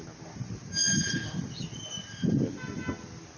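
Two short horn-like toots: a high, thin one a little over half a second in, lasting just under a second, and a lower, buzzier one about two and a half seconds in.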